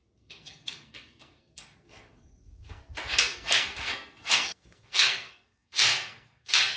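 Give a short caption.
Hand tools working steel railway switch parts: small metal clicks and clinks.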